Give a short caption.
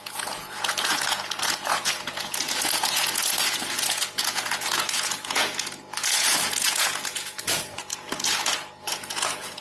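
Plastic packaging bags crinkling and cardboard rustling as hands work contents out of a cardboard box insert, in irregular crackles that keep up throughout.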